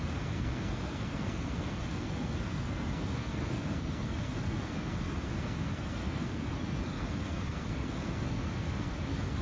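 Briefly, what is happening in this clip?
A swollen, muddy waterfall: floodwater rushing over a low rock ledge and churning through the rocks below in a steady, unbroken rush of water noise.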